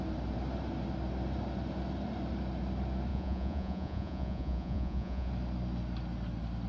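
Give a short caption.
JCB 3DX backhoe loader's diesel engine running under load as the front bucket pushes and carries soil. The engine speed rises and falls as it works.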